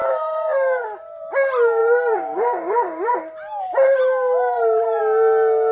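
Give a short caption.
An Alaskan Malamute howling along with several children who are imitating howls.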